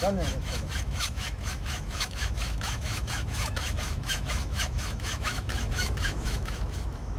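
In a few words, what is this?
hacksaw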